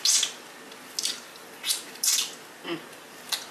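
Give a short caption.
Close-miked eating of sauced chicken wings.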